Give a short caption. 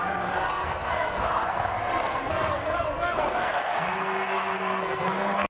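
Live gym sound of a basketball game: a ball bouncing on the hardwood court amid loud crowd voices and shouts.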